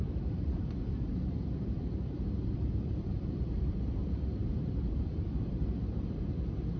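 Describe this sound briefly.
Cabin noise inside an Airbus A320neo, seat behind the wing: a steady, mostly low-pitched rumble of airflow and the Pratt & Whitney PW1127G geared turbofan engines.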